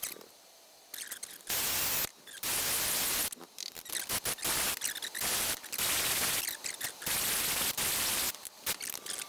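Cordless drill spinning an abrasive deburring wheel against the edges and drilled holes of thin aluminium plate, in several bursts of rough, even hiss that start and stop abruptly. Between the bursts, quieter handling knocks and rustles of parts on a workbench.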